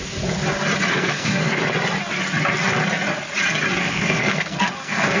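A metal spatula stirring thick, wet curry paste in a large aluminium cooking pot, scraping and sloshing in repeated strokes.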